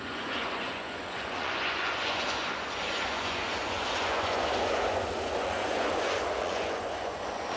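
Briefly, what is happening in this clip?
Boeing 737-800's CFM56 jet engines as the airliner flies low past on landing and touches down, a steady jet roar with a high whine that falls in pitch as it passes.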